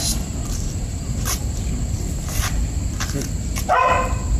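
A Belgian Malinois gives one short, loud bark near the end.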